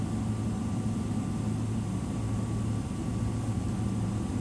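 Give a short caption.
Steady drone of a Boeing 777-300ER's GE90-115B jet engines running at low power, heard inside the cabin: a deep hum with a steady whine above it. It does not change, consistent with the airliner taxiing or holding before takeoff.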